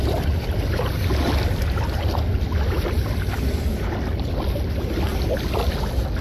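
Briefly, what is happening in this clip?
Steady low rumble of wind and river water, with faint rustles and small ticks as a magnet-fishing rope is gathered and coiled in gloved hands.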